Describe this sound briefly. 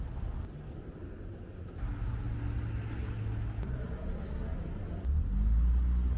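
City street traffic: cars and minibuses running past with a deep rumble, cutting abruptly between short stretches of different street noise.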